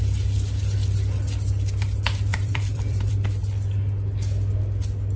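Wet hands patting and pressing soft kabab mince into a patty over a steady low hum, with a few light clinks of gold bangles about two seconds in.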